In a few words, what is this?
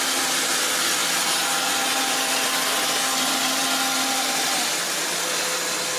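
robot vacuum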